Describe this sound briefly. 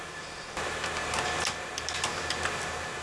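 A hand screwdriver working screws out of a laptop's plastic underside: scattered sharp clicks and taps of the driver, screws and case being handled, coming in a few clusters, over a steady low background hum.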